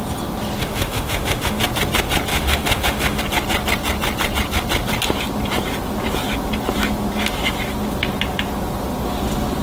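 Fine-mesh sieve tapped to sift cocoa powder over chocolate: a quick even run of faint light taps, about six a second, for several seconds. A few sharp clicks follow from a spatula against a glass bowl.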